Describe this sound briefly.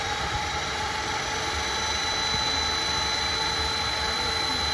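Turbotech TP-R90 turboprop engine spooling up during start-up.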